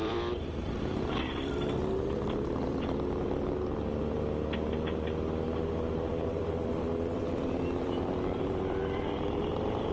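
Sport motorcycle engine heard on board while riding. Its pitch dips briefly at the start, then climbs slowly and steadily as the bike pulls, over a constant low rumble.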